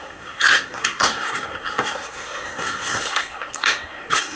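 Cardboard box flaps and a paper leaflet being handled: a handful of short, separate rustles and taps with quiet between them.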